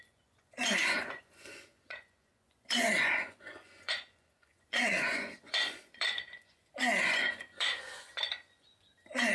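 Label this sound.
breathing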